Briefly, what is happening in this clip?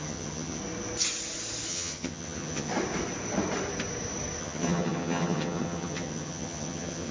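Blown film extrusion machine running: a steady hum with a constant high whine from its motor and air-ring blower.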